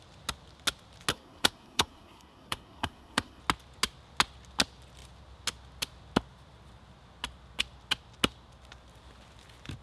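Hand axe striking an upright stick held against a wooden chopping log: a quick, even run of sharp blows, about three a second, for roughly five seconds, then several slower, spaced blows.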